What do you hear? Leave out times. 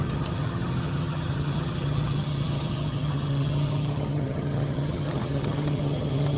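Lawn mower engine running steadily at close range.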